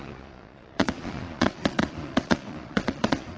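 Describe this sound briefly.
Aerial firework shells from a Senatore Fireworks display bursting.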